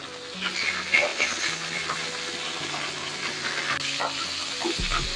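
Beef steaks frying in butter with garlic and thyme, sizzling in a skillet, with occasional light clicks of metal tongs as pieces are lifted out. The sizzle grows louder a little past the middle.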